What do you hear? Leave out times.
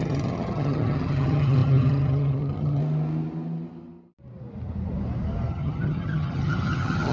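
Vintage car engines revving as they pull away, the engine note stepping up and down in pitch.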